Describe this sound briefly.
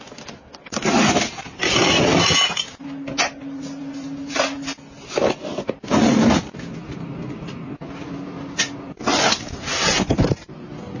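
Handling sounds of household items: scattered clicks and taps, and several loud bursts of scraping and rustling.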